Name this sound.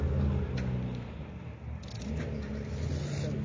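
race car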